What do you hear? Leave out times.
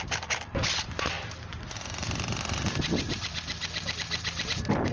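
Airsoft rifles firing rapid full-auto bursts of BBs, a fast mechanical rattle.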